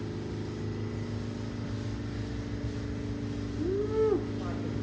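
A steady droning hum of several tones from an unseen machine. About four seconds in, a short voice-like 'hmm' rises and falls in pitch.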